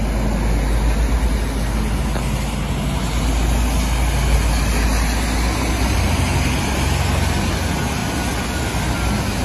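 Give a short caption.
Caterpillar 160M motor grader's diesel engine running as it clears snow from the road, with passing traffic.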